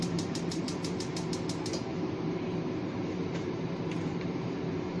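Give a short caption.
Steady mechanical hum of a kitchen appliance.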